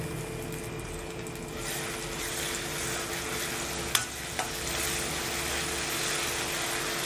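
Food sizzling as it sautés in hot oil in a pan. The sizzle grows louder about one and a half seconds in, and two sharp clicks of the stirring utensil against the pan come near the middle.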